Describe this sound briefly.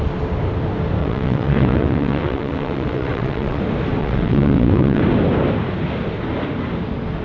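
Jet engines of an American Airlines Boeing 737 landing and rolling out on the runway: a steady roar with a faint whine.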